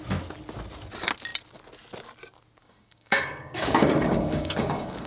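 Wooden scrap, including an old wooden chair, being lifted and dropped into a burn barrel: scattered knocks and clatter of wood against wood and the barrel. There is a short lull, then a sudden loud clatter with a brief ringing just before three and a half seconds in.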